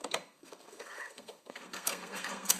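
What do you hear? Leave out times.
Scattered clicks and rustles of a 1960s Kenmore Model 120 all-metal sewing machine being handled: the handwheel is turned by hand and the layered drapery fabric is slid out from under the presser foot.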